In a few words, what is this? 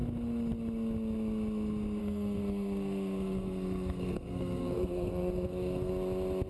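motorcycle engine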